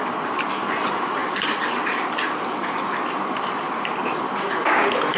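A spoon clinking and scraping against a glass tumbler: a few light clicks, then a louder clink about five seconds in followed by several quick ones, over steady background noise.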